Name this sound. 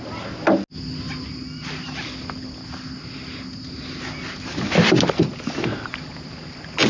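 shotgun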